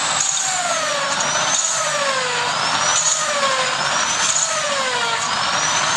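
Variable-speed electric drill running slowly, its motor whine rising and falling about every second and a half over a hissing grind. It is spinning a valve against its seat in a Volkswagen cylinder head to lap it in with grinding paste.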